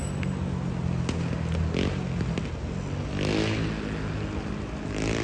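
Street traffic: a motor scooter's small engine running, rising in pitch a little past halfway as it speeds up, over the hiss of passing cars.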